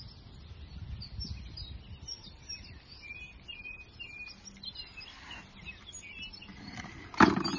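Small songbirds chirping and twittering over a low background rumble, with one loud knock about seven and a half seconds in.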